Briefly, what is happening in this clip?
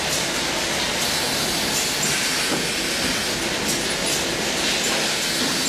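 Automatic bottle cartoning machine running steadily. It makes a continuous mechanical clatter and hiss over a steady low hum, with scattered faint clicks.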